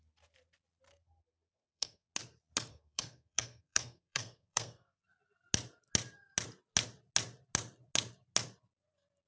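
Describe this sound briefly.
A hatchet head hammers a thin metal blade wedged between a wooden block and a cow's hoof, working the bolted-on block loose.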